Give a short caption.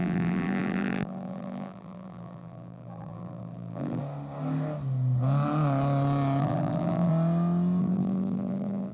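Toyota Celica TA23 rally cars accelerating hard out of a hairpin and pulling away up the road. The engine note climbs through the revs again and again, dropping at each gear change, with a few abrupt cuts between passes.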